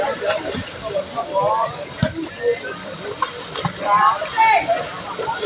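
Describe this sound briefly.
Water sloshing and splashing as players move through a shallow pool during a biribol (pool volleyball) rally, with a few sharp knocks of the ball being struck.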